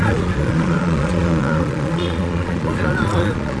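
A motor vehicle's engine running steadily with a low hum, with people's voices talking over it.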